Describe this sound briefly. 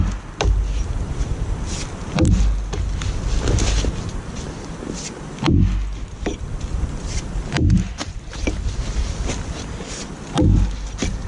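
Council Tool Boys Axe chopping into a downed log.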